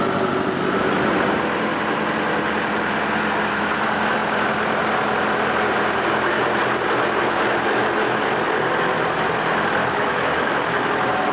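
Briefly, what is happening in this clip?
Engine of a vintage flatbed lorry running as the lorry drives slowly past.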